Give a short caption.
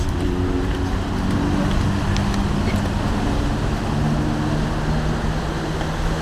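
Outdoor ambience: wind on the microphone and a low engine hum.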